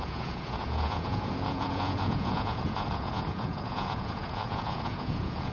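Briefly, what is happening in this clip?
Steady wind and road noise on a handlebar-mounted action camera's microphone during a bicycle ride through city traffic.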